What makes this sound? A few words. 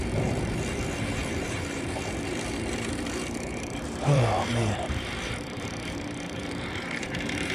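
fishing reel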